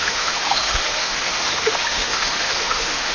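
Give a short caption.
Steady running-water ambience: an even hiss with many small drips and splashes scattered through it, unchanging in level.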